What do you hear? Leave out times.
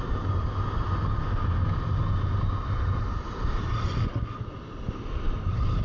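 Wind buffeting the microphone over breaking surf, with a Daiwa spinning reel being cranked as line is wound in.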